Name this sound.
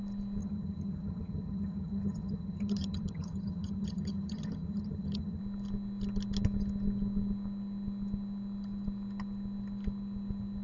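computer mouse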